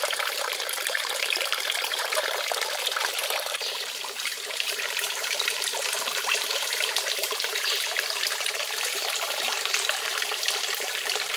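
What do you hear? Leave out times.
Water pouring from a bamboo spout into a shallow pond, a steady trickling and splashing.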